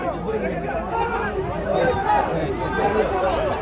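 A crowd of many voices talking and calling out over one another, with no single voice standing out.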